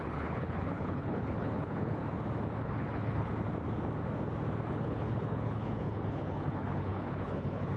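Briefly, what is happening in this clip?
Cabin noise inside a Piper PA-18 Super Cub on final approach.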